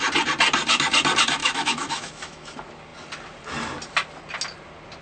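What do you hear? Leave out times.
Fret saw cutting a thin wooden blank held on a bench pin, with rapid, even back-and-forth strokes.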